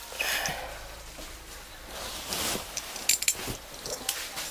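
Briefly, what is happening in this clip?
Rustling and crinkling of a woven plastic sack wrapping being handled and pulled back off a bale, with scattered short clicks and scrapes.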